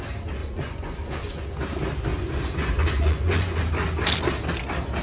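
Metal shopping cart rattling with a steady low rumble and many small clicks from the cart and the plastic hangers in it. The rumble swells about three seconds in.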